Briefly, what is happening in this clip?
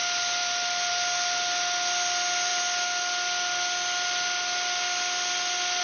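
Washing machine universal motor, wired as a series motor, running fast with no load: a steady high whine over a hiss from the brushes on the commutator.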